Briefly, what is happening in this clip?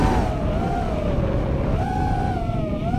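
Racing quadcopter's Racerstar 2306 2700KV brushless motors and DAL 5045 three-blade props whining, the pitch wavering up and down as the throttle changes.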